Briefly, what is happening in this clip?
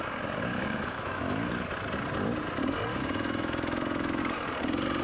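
Enduro dirt bike engine revving up and down again and again as the rider works the throttle over a rocky climb, with the bike clattering and knocking over the rough ground.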